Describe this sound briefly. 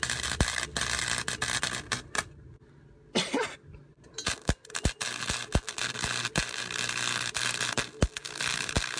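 Flux-core wire-feed welder arc crackling and spitting on a steel pipe in a first-time welder's uneven runs.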